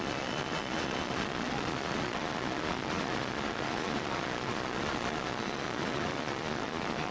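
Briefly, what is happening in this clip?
Steady, even rushing noise of a Daewoo EMU500 electric multiple unit standing at the platform, its on-board equipment running.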